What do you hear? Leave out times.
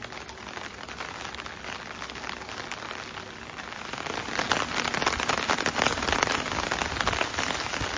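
Steady rain falling on a wet street and surrounding surfaces.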